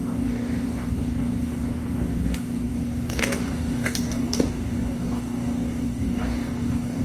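Soft, wet clicks of lips coated in sticky lip oil pressing together and parting, a few of them clustered in the middle, with the applicator being dabbed on the lips. A steady low hum lies under it all.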